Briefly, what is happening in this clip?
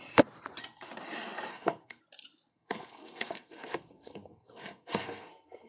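Handling noise from a laptop's thin metal keyboard plate being moved and pressed: irregular scraping and rattling.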